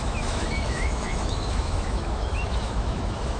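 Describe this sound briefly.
Outdoor garden ambience: small birds chirping faintly now and then over a steady low rumble of wind on the microphone.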